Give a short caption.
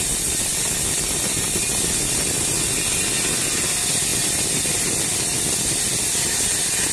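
HATTA band sawmill running, its band blade sawing through an old teak log.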